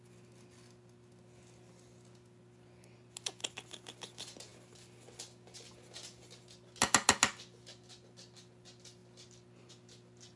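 Small clicks and taps of a makeup brush and eyeshadow palette being handled, with a quick run of about five sharp taps a little after six and a half seconds in and scattered faint ticks afterwards.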